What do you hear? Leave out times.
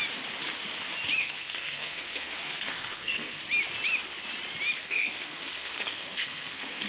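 Outdoor ambience.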